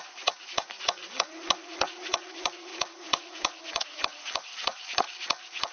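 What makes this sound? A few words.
sledgehammer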